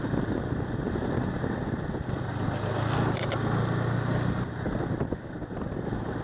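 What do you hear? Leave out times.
Snowmobile engine running under way, with wind rushing over the microphone.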